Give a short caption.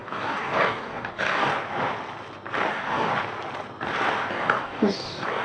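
Hands mixing pakora batter of chopped onion, greens and flour in a plastic bowl.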